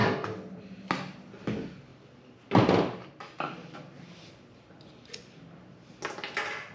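Irregular knocks, clunks and rustles from handling the e-mountain bike and its packaging, a few seconds apart, the loudest about two and a half seconds in.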